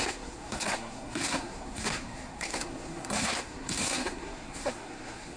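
Long-handled tool scraping and chopping through wet stucco mix in a metal wheelbarrow, about ten irregular strokes that stop near the end.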